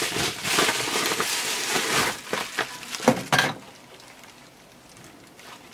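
Plastic bubble wrap crinkling and crackling as hands pull it off a camera body, ending about three and a half seconds in; after that only faint, soft rustling of a cloth-like wrapping.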